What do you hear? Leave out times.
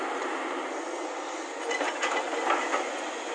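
Volvo crawler excavator's diesel engine running steadily under digging and loading work.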